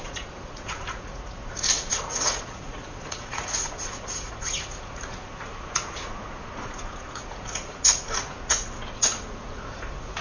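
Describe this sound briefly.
Close-miked sounds of eating boiled seafood by hand: irregular wet mouth clicks, lip smacks and chewing as shrimp and crab are sucked and eaten.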